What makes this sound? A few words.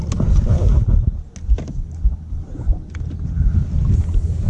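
boat hull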